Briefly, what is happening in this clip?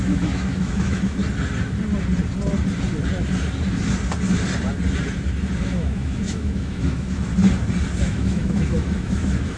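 A 2M62 diesel locomotive's two-stroke V12 diesel engine running steadily, a low, even rumble muffled by window glass.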